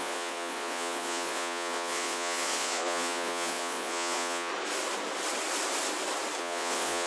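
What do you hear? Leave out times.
Light handling and rustling of objects being sorted through by hand.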